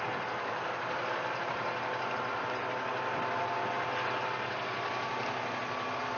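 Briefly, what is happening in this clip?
Paccar PX-6 inline-six diesel of a Peterbilt rollback truck running steadily at idle, with a steady whine over the engine note.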